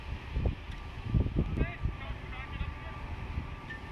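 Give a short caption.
Distant voices of players and spectators calling out across a ball field, with the low rumble of wind on the microphone underneath.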